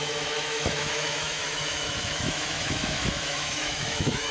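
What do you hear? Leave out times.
Homebrew H-frame quadcopter's electric motors and propellers whining in flight.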